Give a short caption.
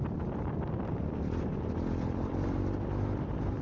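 KTM 390 Adventure's single-cylinder engine running steadily as the motorcycle rides along a dirt track, with wind buffeting the microphone.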